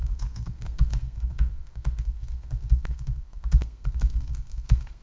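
Fast typing on a computer keyboard: a quick, irregular run of key clicks, each with a soft low thud, as a line of code is typed.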